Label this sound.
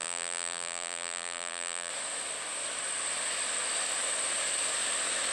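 truck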